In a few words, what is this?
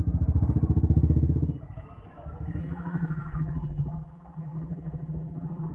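traffic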